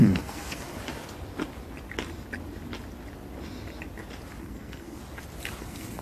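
A short hummed voice sound right at the start, then faint, scattered crunching and chewing as a man bites into a pita döner of pulled pork, salad and onions.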